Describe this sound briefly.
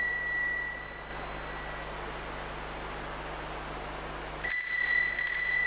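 Small handheld altar bell (Sanctus bell) rung by the server at the consecration of the Mass.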